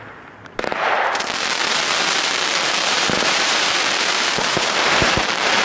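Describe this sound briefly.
Weco 'Fata Morgana' consumer firework going off.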